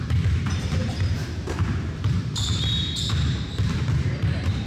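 Basketball dribbled on a hardwood gym floor, with sneakers squeaking on the court about two and a half seconds in.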